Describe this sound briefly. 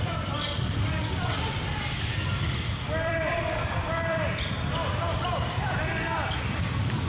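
Basketball being dribbled on a hardwood gym floor during play, with sneakers squeaking in short bursts as players cut and run, and the voices of players and spectators calling out.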